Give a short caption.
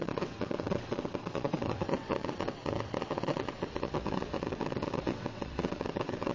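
Fireworks barrage: dense, continuous crackling and popping, a rapid stream of small sharp reports with no let-up.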